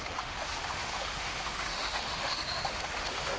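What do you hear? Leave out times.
Shallow stream running over rocks.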